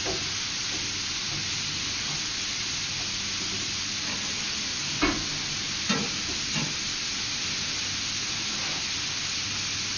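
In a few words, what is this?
hiss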